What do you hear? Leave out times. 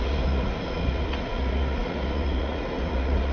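Norfolk Southern freight train's diesel locomotives running, a steady low rumble with several steady whines over it and a few faint clicks.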